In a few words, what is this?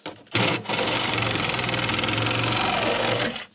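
power tool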